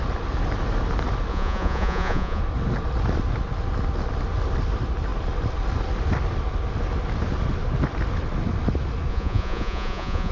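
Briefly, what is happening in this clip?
Wind buffeting the microphone of a bicycle-mounted action camera, over the steady rumble of a bicycle's tyres on the road while riding.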